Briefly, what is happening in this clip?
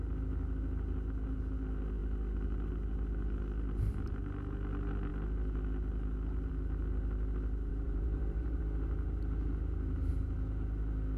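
Outboard motor of an aluminium boat running at low cruising speed, a steady drone.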